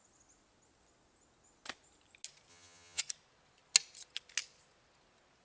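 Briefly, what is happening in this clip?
Sharp clicks and knocks of a sectioned tent pole being unfolded and its segments snapped together.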